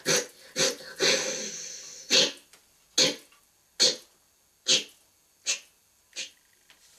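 A person's voice making a series of short, sharp coughs or huffs. They come about twice a second at first, then slow down and grow fainter, with a longer breathy hiss about a second in and again near the end.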